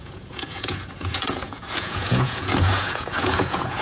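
Hands pressing duct tape and rope onto the inside wall of a plastic bucket: two sharp clicks about a second and one and a half seconds in, then rubbing and rustling against the plastic.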